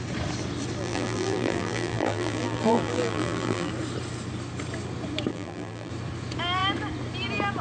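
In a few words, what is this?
click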